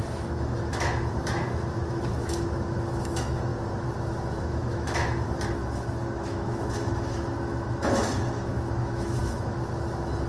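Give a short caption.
Restaurant kitchen noise.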